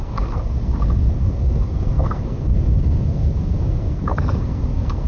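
Wind rumbling on the microphone, with a few short splashes as a hooked tilapia thrashes at the water's surface.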